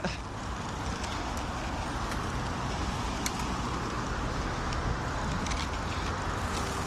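Steady rushing of wind on a phone's microphone carried on a moving bicycle, with road and tyre noise beneath and a light click about three and a half seconds in.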